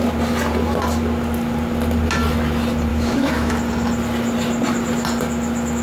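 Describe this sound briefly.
A ladle stirring agar dissolving in boiling water in an aluminium pot, with light, irregular scrapes and taps against the pot, over a steady low hum.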